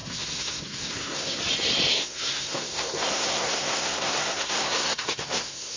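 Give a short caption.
Abrasive media-blasting nozzle hissing with high-pressure air, cutting out and starting again several times.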